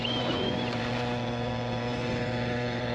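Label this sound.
engine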